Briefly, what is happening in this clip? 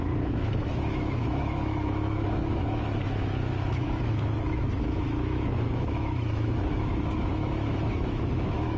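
Royal Enfield Himalayan's 411 cc single-cylinder engine running under way as the motorcycle is ridden off-road.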